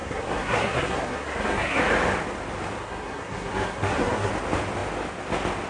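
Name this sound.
soundtrack hiss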